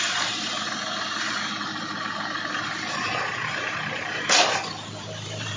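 Heavy diesel engine running steadily at idle, with a short sharp noise about four seconds in.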